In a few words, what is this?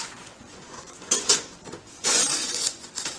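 wrapping paper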